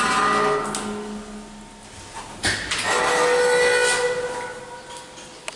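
1960s Segulift elevator doors sliding with a whining, ringing tone, heard twice. The first run fades over about two seconds; the second starts with a click about two and a half seconds in and dies away about two seconds later.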